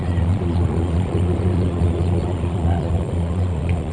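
Steady outdoor background noise with a low hum underneath and no distinct event.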